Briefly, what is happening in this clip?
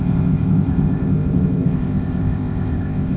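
Electric tram running: a steady low rumble of wheels on rails with a faint motor whine that drifts slightly in pitch.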